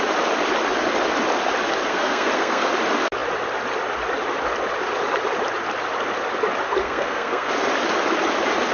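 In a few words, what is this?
stream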